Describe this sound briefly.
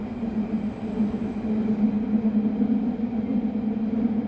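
Central line 1992 Stock tube train running between stations, heard from inside the carriage: steady running noise with faint high whine tones.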